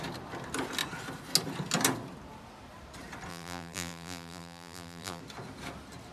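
Small metal clicks and scrapes from a screwdriver working the rusty screw out of a gas grill burner, the clicks coming thick for the first two seconds and then more sparsely.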